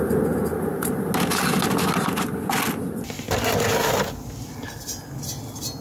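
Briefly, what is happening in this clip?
A stiff brush working a descaling solution over a tarnished metal dish and its hinged lid: many light taps and clicks of the bristles and handle against the metal.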